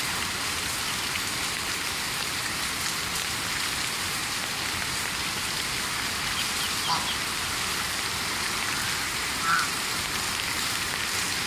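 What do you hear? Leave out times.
Steady rain falling on a wet dirt yard.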